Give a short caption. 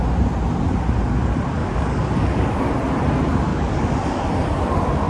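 Road traffic: cars passing on a busy road, a steady rush of engine and tyre noise.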